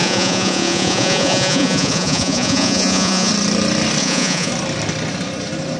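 A small engine running steadily with a fast, even pulse. It eases off a little in the last couple of seconds.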